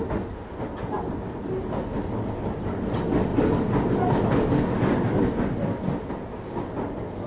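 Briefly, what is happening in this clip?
Running noise inside a JR Hokkaido 733 series electric train.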